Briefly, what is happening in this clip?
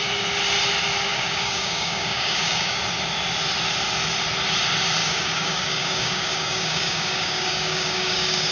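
Airbus A321-231 airliner's twin IAE V2500 turbofan engines running as it taxis onto the runway.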